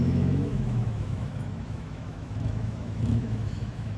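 Road traffic: a motor vehicle engine running, loudest in the first second and again briefly about three seconds in.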